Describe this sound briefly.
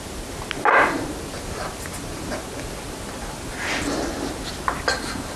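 Small metal parts being handled: a few light clicks.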